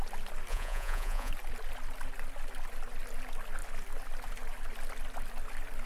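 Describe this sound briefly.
Steady rushing noise like a flowing stream, over a steady low hum.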